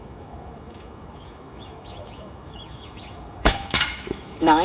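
AirMaks KRAiT PCP air rifle firing one shot about three and a half seconds in, a sharp crack, followed a moment later by a fainter knock of the pellet striking the target. Birds chirp faintly before the shot.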